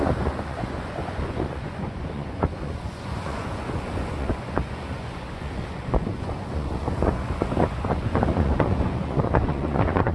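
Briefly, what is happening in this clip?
Strong wind buffeting the microphone in gusts over the rush of small waves breaking on the beach.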